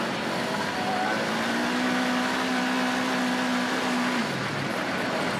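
Side-by-side buggy's engine under hard acceleration on a dirt track: the revs climb, hold steady for a couple of seconds, then drop about four and a half seconds in as the driver lifts off. A steady rush of wind and tyre noise runs underneath.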